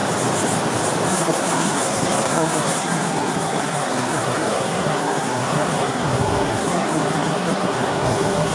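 A hand-held duster rubbing across a whiteboard, wiping off marker writing, heard as a steady scrubbing hiss.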